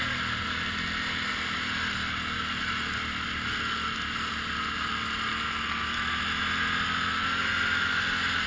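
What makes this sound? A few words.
ATV engine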